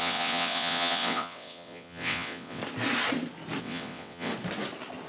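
Kitchen tap running steadily, shut off about a second in; then soft handling noises and a thump near the end.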